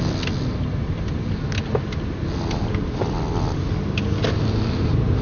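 A sleeping baby snoring: a steady, rough low rumble, with a few faint clicks.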